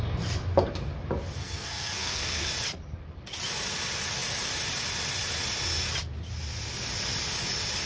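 Cordless drill boring into wood, run in three spells with two short pauses. A couple of light clicks come before the first run.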